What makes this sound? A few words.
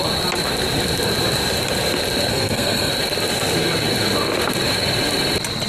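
metal pot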